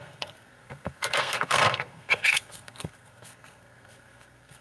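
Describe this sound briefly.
Hobby tools and small plastic model parts handled at a workbench: scattered sharp clicks and taps.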